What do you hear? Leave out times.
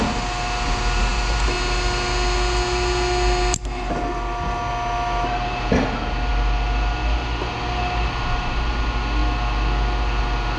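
A machine running with a steady whine.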